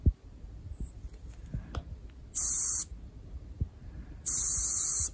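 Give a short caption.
Canned oxygen hissing out through a plastic mask in three short spurts, the last one longer, as oxygen is given to a cat. Underneath, a Siamese cat purrs low and steadily.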